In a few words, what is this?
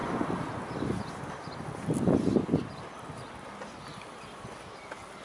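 ambience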